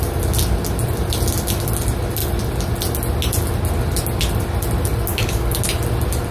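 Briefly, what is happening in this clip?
Rain falling steadily, with drops dripping and splattering close by as irregular sharp ticks over a constant hiss of water.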